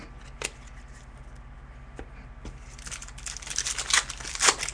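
Foil trading-card pack wrapper being torn open and crinkled. A few light clicks come first, then a dense crackling run starts about three seconds in and is loudest near the end.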